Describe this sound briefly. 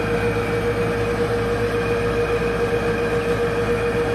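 Steady hum with a soft hiss of an aquarium air pump running a sponge filter.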